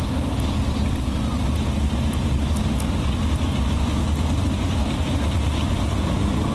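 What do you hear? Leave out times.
A field of dirt-track modified race cars' V8 engines running hard around the oval, a loud, steady engine din.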